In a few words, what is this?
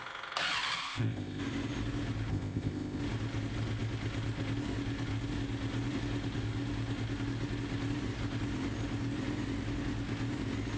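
car engine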